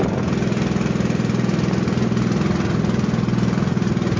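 Small boat engine running steadily at low speed, a fast even pulsing drone.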